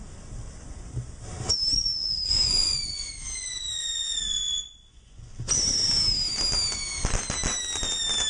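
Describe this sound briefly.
A ground fountain firework spraying sparks with a steady hiss and crackle.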